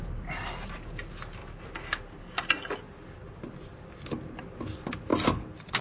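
Metallic clinks and knocks of tools and parts as a BorgWarner K27 turbocharger is fitted to the exhaust manifold of a 12-valve Cummins engine. The loudest knocks come about five and a half seconds in, over a low steady hum that stops at the same moment.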